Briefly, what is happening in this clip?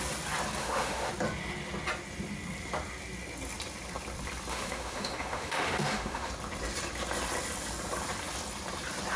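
Thick onion and tomato-paste stew base bubbling and crackling in a pot on the stove while a wooden spoon stirs it.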